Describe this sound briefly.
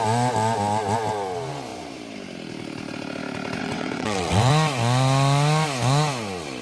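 Stihl MS 382 two-stroke chainsaw cutting into a sengon tree trunk at high revs, its pitch wavering under load.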